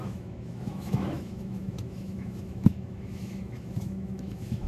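Taro roots being handled in a cardboard produce bin: a few soft knocks and one sharper knock about three seconds in, over a steady low hum.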